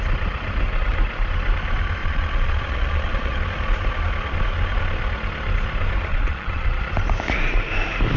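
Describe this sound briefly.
Sport motorcycle engine running at low speed, with wind rumbling on the microphone.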